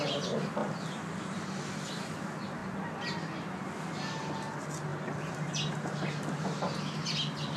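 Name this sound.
rooster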